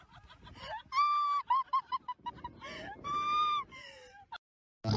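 A bird honking: quick runs of short honks, with two longer, held honks about a second in and a little past three seconds in.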